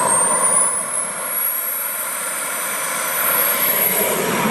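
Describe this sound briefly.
Small turbine engine of a radio-controlled model jet running while it taxis, a high whistle gliding up and down with the throttle over a rushing exhaust noise.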